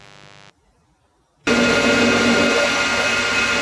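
Dead silence for about a second and a half, then a metal lathe running with a steady, quiet machine hum.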